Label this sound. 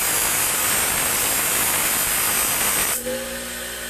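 grinding wheel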